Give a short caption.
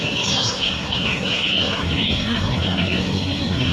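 Many small birds chirping and twittering continuously in an outdoor chorus.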